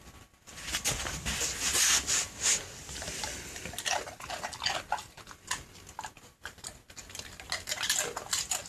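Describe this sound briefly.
Treeing Walker Coonhound chewing a potato chip, with crunching and wet slurping.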